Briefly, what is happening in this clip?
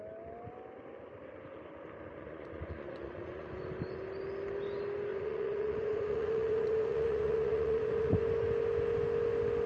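Electric kick scooter hub motor whining as it speeds up.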